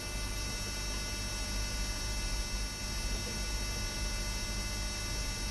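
Steady low electrical hum with a background hiss, unchanging throughout.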